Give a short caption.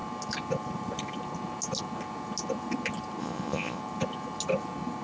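A person chewing a mouthful of banana, very quietly.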